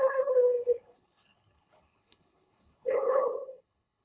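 A cat meowing twice: a drawn-out meow of about a second, then a shorter one about three seconds in.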